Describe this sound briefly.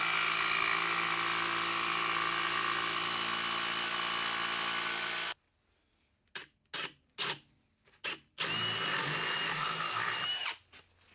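Cordless Milwaukee FUEL brushless jigsaw cutting through plywood.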